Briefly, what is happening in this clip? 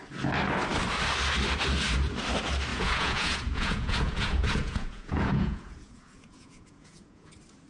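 Metal pick scraping and picking excess goop from around a small window opening in plywood.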